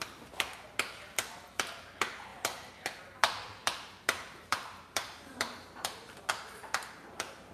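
Hands patting a ball of masa dough into a tortilla, a steady run of slaps about two and a half a second.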